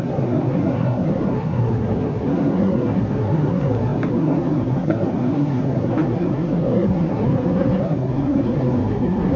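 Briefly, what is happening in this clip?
Steady engine and airflow noise inside an airliner cabin in flight, with one constant tone running through it.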